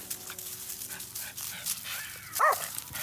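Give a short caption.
Yorkshire terrier barking.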